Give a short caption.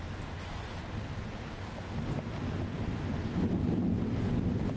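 Steady heavy rain hissing, with low rumbles of thunder swelling a few times.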